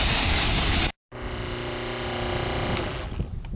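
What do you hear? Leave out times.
Pressure washer jet spraying water onto the muddy steel body of a John Deere 675B skid steer.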